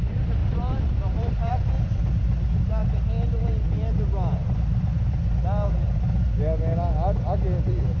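Harley-Davidson touring motorcycle engines idling at a standstill with a steady low rumble.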